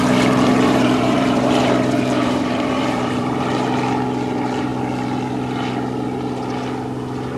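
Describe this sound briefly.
Robinson R44 II helicopter in flight, its main rotor and six-cylinder Lycoming piston engine making a steady drone that slowly fades as it flies away.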